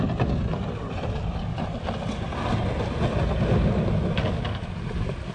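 Outboard motor of a small metal boat running at low speed as the boat pushes through broken floating ice and grounds on the bank, with irregular knocks and scraping of ice against the hull.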